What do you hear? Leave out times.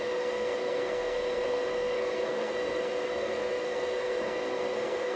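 Helicopter in forward flight: a steady, unchanging whine over a constant hiss from its engine and drivetrain.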